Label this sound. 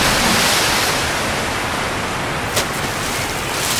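water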